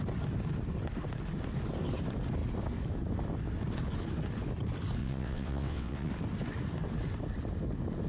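Wind buffeting the microphone in a steady low rumble, mixed with the wooden dog sled's runners sliding and scraping over snow and ice while the dog team pulls it.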